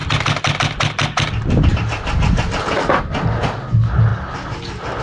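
Airsoft rifle firing a full-auto burst of about ten shots a second, stopping about a second in, followed by a few scattered single shots over a low steady hum.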